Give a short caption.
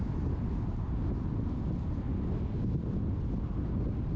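Steady low rumble of wind and road noise from a car being driven, with no engine note or other events standing out.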